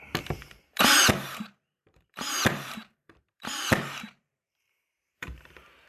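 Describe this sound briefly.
Ryobi AirStrike cordless nail gun driving nails into wooden boards.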